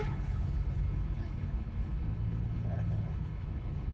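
Steady low road and engine rumble heard from inside a car driving through a tunnel, with one short car-horn toot at the very start.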